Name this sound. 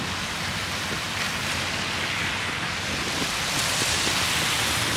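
wind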